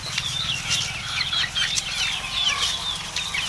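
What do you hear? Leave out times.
A flock of young desi chickens calling: many short, high, falling peeps overlapping without pause, with some clucking.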